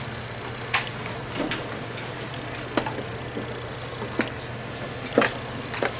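Classroom room noise: a steady low hum with scattered small clicks and taps, the loudest about five seconds in.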